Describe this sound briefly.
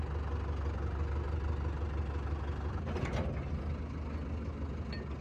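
Mahindra Arjun Novo 605 DI tractor's diesel engine idling steadily with a low throb. A few short knocks and clanks sound over it.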